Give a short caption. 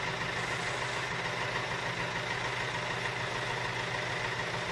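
Steady engine-like mechanical running.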